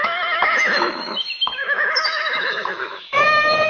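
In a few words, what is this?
horse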